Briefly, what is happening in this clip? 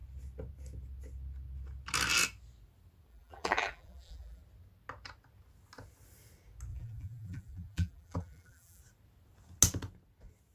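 Clicks and clatter of small hard parts being handled and set down while a speaker is taken apart.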